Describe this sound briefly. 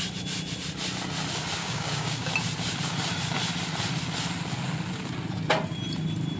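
Pearl millet grain being winnowed: poured from a raised metal tray onto a heap, with a dry hiss of falling grain.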